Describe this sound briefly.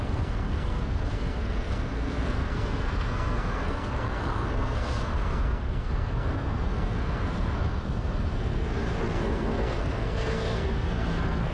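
Wind rumbling on the microphone of a moving bicycle over busy street traffic.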